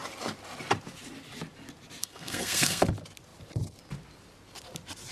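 Cardboard swarm trap being handled: rustling and scraping of the cardboard with a few light knocks, loudest a half-second scrape about two and a half seconds in.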